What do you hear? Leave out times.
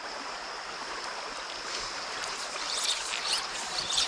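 River current flowing steadily, water rippling and lapping around a wading angler, with a few brief light high sounds on top.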